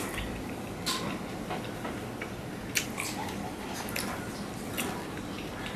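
Fingers mixing rice and curry on a stainless steel plate: soft wet squishing broken by irregular sharp clicks of fingertips against the steel, the loudest about three seconds in and again near the end.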